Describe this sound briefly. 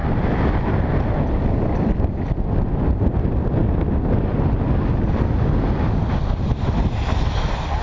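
Wind buffeting the microphone of an action camera as a skier runs downhill on packed snow, with the rush of the skis over the snow.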